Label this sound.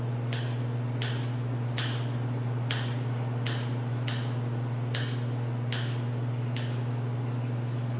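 bread tearing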